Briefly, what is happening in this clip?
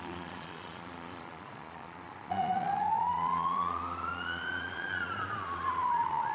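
Street noise.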